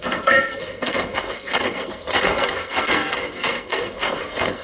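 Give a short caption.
A utensil stirring and scraping in an aluminium pot as gram flour is worked into hot water for dhokli dough, with a steady run of irregular clicks and knocks against the pot's side and bottom.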